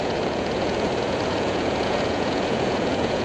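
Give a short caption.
Motorcycle riding at speed, heard from the moving bike: a steady rush of wind noise over the engine.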